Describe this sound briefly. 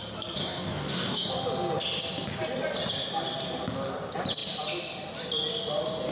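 Basketball scrimmage in a large gym: the ball bouncing on the hardwood floor, short high squeaks of sneakers, and indistinct voices of players calling out, all with a hall echo.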